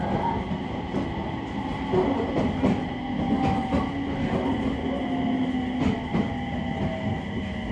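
Running sound inside a JR East 701 series electric train's motor car: a steady rumble of wheels on rail, with the whine of the traction equipment as a few held tones and scattered clicks from the track.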